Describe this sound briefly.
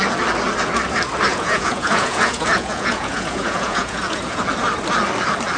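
A large flock of domestic ducks quacking continuously, many calls overlapping with no pause.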